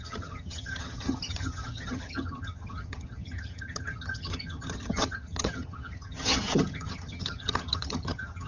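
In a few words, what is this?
paper wrapping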